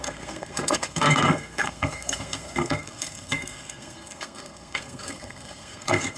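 Metal fork clicking and scraping against a wire grill basket and a plate as grilled pork ribs are lifted off, over a faint hiss. Louder knocks come about a second in and again near the end.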